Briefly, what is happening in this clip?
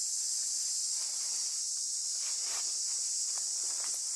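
A steady chorus of insects: an even, high-pitched buzz that stays at one level throughout, with faint scattered clicks and rustles beneath it.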